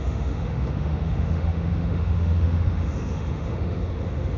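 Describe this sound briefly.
City street traffic noise, a steady low rumble of passing vehicles, heard while walking along a sidewalk.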